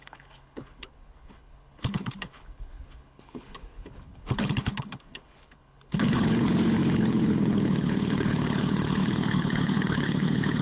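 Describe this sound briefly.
50 cc two-stroke gasoline engine of a radio-controlled Ultimate aerobatic biplane being started: two brief bursts.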